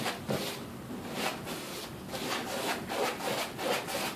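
An old paintbrush, carrying little paint, scrubbed in quick, irregular strokes over a textured wall: the bristles rub the rough surface as a thin coat of yellow paint is brushed on.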